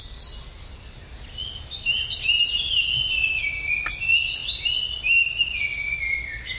Jungle ambience. Nagarhole Wildlife Sanctuary.
I recorded this sound at the Nagarhole Tiger Reserve in Karnataka, India. The sound is recorded on my iPhone 12 Pro using the Dolby On app. There are unfortunately some minor unwanted sounds in the recording caused by things like someone moving in their seat. But it’s a nice ambient recording to use if you are able to edit around it. The recording was done at 7:30am.
exterior, Jungle, insects, wildlife, crickets, field-recording, ambience, birds, chirping, forest